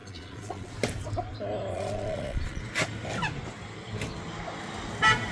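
Free-ranging chickens clucking. There is a wavering, drawn-out call lasting about a second, starting one and a half seconds in, and a short, loud squawk near the end.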